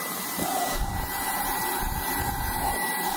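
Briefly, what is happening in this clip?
Cordless handheld vacuum cleaner running steadily with a high whine while it sucks dirt out of the dryer's base.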